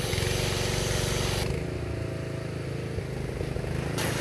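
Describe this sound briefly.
Engine-driven pressure washer running steadily, with the jet from its lance hissing against a metal road sign.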